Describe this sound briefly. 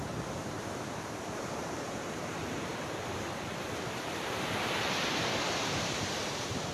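Ocean surf breaking on a beach in a steady wash, with wind buffeting the microphone.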